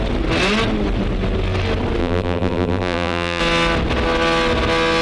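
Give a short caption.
Race car engine heard from inside the cockpit, running hard on track.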